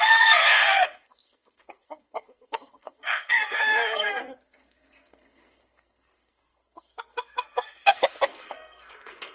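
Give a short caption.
Game roosters crowing.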